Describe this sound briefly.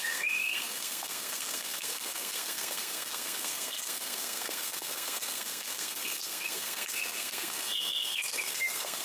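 Steady rain falling, with scattered drop ticks. A songbird sings two long phrases of quick, varied notes.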